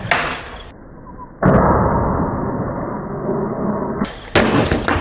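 Skateboard on a metal stair handrail: a sharp clack, then about a second and a half in a loud hit followed by a long scraping noise that fades over about two and a half seconds, then another sharp crack near the end.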